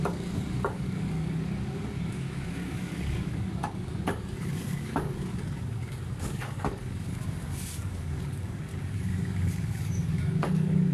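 Butchers' cleavers chopping chicken on wooden chopping blocks: sharp, irregular chops, several in quick succession at times, over a steady low engine hum.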